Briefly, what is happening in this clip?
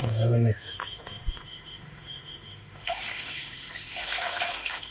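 Water being poured from a steel vessel into an aluminium pot of stuffed brinjals, in several splashing pours.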